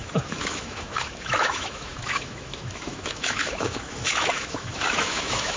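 Shallow muddy water sloshing and splashing in short, irregular bursts as hands grab catfish in it and feet step through it.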